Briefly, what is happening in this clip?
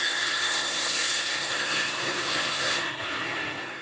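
Table saw running and cutting through small wooden blocks, the blade's note rising into a harsher, brighter rasp during each of several cuts.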